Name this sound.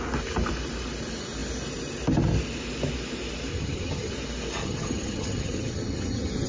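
sink tap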